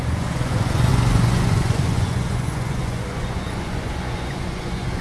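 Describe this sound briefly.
Dense city street traffic, mostly motorbikes and scooters mixed with cars, making a steady hum of engines and tyres.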